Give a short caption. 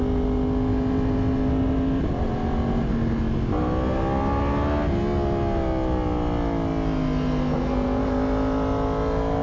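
2022 Yamaha R1's crossplane inline-four running through a raw SC-Project exhaust, heard from the rider's seat under way.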